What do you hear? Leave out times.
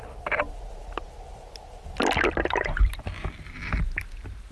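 River water heard from inside a GoPro's waterproof housing: a faint, steady, muffled noise with a few knocks against the housing.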